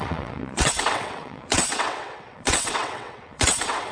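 Tisas Duty 1911 pistol in 9mm firing four shots, about one a second, each with a long echoing tail. The pistol cycles every round through to the end of the magazine without a malfunction.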